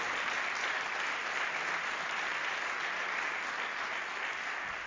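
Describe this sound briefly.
Audience applauding steadily in a concert hall.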